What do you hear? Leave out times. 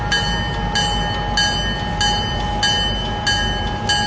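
EMD MP15 switcher locomotives' 12-cylinder 645 diesel engines rumbling as they roll slowly past.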